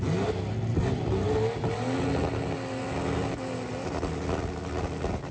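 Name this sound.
car engine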